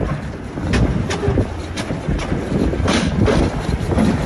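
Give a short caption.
A 1917 Brush third-rail electric locomotive hauling wooden carriages draws near and passes close by. Its wheels click on the rails over a low rumble, growing louder as it comes.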